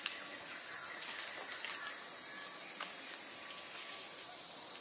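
A steady, high-pitched insect chorus in the trees, with a few faint ticks beneath it.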